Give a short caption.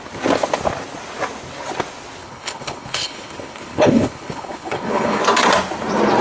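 Camping gear being handled and packed into a 4WD: scattered knocks, clacks and thuds of gear being moved and set down.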